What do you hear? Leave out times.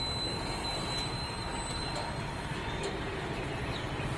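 Petrol dispenser pumping fuel through the nozzle into a motorcycle's tank.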